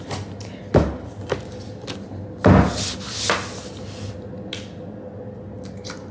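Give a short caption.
Cardboard box and packing being handled while a heavy hardcover book is lifted out: a scattering of knocks and clicks.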